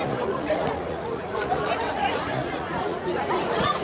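Indistinct shouting and chatter of players and onlookers at an amateur football match, several voices overlapping, with a single thump near the end.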